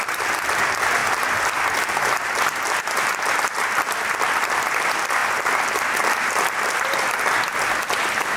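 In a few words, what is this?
applause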